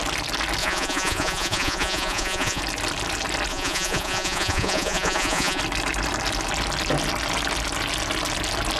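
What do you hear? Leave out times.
Spaghetti and chicken stew simmering and crackling in a terracotta cazuela, still cooking on residual heat after the gas flame is turned off.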